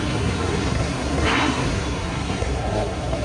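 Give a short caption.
Busy street traffic: engines running steadily.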